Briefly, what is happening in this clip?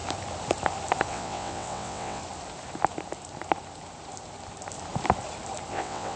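Heavy rain falling steadily.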